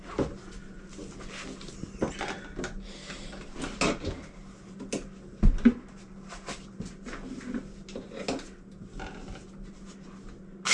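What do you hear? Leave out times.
Irregular clanks, knocks and scrapes of a steel drain-cleaning cable and hand tools being handled under a kitchen sink, with a few louder sharp rattles, over a steady low hum.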